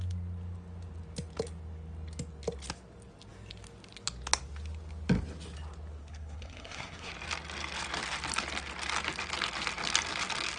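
A spoon works a bowl of colourful rice cereal in a glass bowl. First come scattered light clicks and knocks, then about halfway through a dense, crackly scraping and crunching as the cereal is stirred and mashed.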